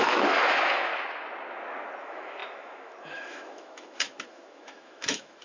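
.338 Lapua Magnum rifle firing a single shot: a sharp, very loud crack right at the start, its report echoing and fading away over about three seconds. A couple of sharp clicks follow near the end.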